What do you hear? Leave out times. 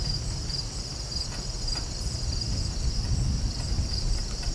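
Crickets chirping steadily in a fast, pulsing trill, over a low rumbling noise.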